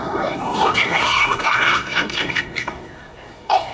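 A baby's high-pitched squeals and giggles, several in the first two and a half seconds, then a quieter pause before one short sound near the end.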